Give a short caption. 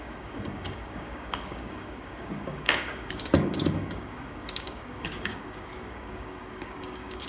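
Scattered small clinks and rattles as a stainless-steel manual coffee grinder is handled and its hopper filled with coffee beans.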